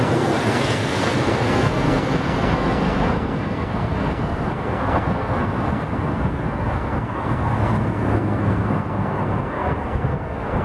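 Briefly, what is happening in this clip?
Airbus A330-200 jet engines on final approach, passing low overhead: a steady, loud roar with whining tones that slide down in pitch as it goes by.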